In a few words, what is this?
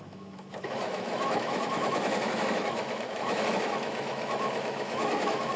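sewing machine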